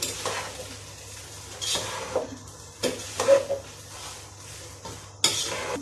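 Wooden spatula stirring and tossing fried rice in a nonstick pot: several brief scraping strokes against the pot, the loudest about three seconds in, over a faint sizzle of the rice frying.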